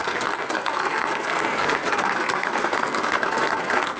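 A crowd applauding, dense rapid hand-claps. It fades sharply and cuts off to silence just before the end.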